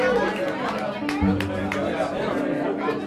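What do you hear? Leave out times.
Chatter of several people talking in a small club room between tunes, with a few faint, low, held tones underneath.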